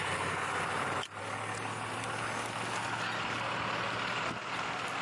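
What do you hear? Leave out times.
Steady rushing noise of riding a bicycle along a street, wind on the microphone mixed with road traffic.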